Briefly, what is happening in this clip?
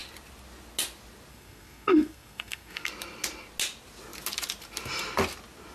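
Sharp plastic clicks of fineliner pens being handled, about a dozen single clicks.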